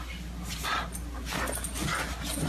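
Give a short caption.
Black Labrador retriever playing with a blanket on a hardwood floor: a string of short, irregular rustling and scuffing sounds, with short dog noises now and then.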